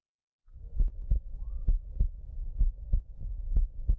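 Recorded stethoscope heart sounds: a regular two-part heartbeat (lub-dub), a little faster than one beat a second, beginning under a second in. The rhythm is regular and the heart sounds normal, with no murmur and no pericardial friction rub.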